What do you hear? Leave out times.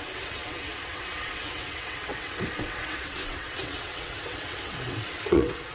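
Kitchen faucet running steadily into a pot of raw neck bones as they are rinsed under the tap. A few sharp knocks of the pot against the sink are heard.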